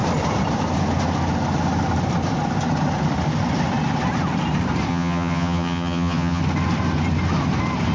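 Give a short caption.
Malkit 997 combine harvester running steadily as its header cuts standing wheat: a loud, even machine sound with a strong low hum.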